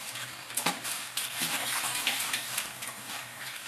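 Water splashing and dripping as salted napa cabbage halves are rinsed by hand in a tub of water, with a couple of sharper splashes in the first two seconds.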